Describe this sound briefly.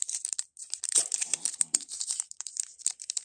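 Foil trading-card pack wrapper crinkling and tearing as a pack of football cards is ripped open by hand.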